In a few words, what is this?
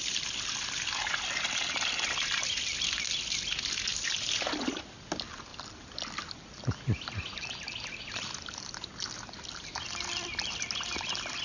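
garden hose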